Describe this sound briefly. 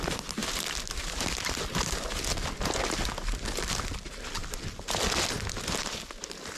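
Irregular rustling and crunching of dry leaves and brush, as of footsteps and movement through the leaf litter on the forest floor.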